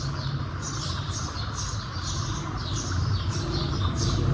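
Small birds chirping over and over, short high falling chirps about two or three a second, over a low steady rumble.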